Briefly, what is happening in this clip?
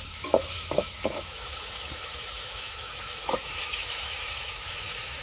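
A wooden spatula scrapes and knocks against a steel pan, stirring onions frying in hot oil over a steady sizzle.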